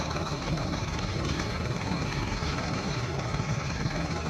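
Diesel engines of a farm tractor and a JCB backhoe loader running steadily together, the tractor idling while the backhoe works its arm.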